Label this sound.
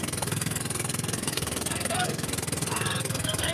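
boat engine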